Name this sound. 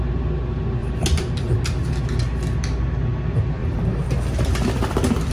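dog claws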